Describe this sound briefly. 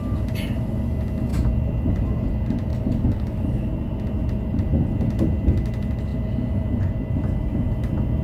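Electric narrow-gauge railcar running along the track, heard from inside the driver's cab: a steady low rumble of motors and wheels.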